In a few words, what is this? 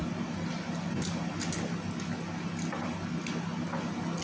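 spoon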